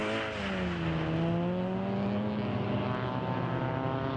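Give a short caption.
Nissan 240SX (S14) drift car engines revving hard through slides on a wet track.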